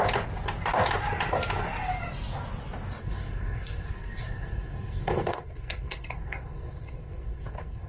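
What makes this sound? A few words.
screwdriver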